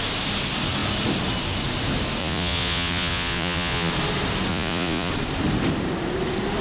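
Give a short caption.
New York City subway train at a station platform: a steady low rumble.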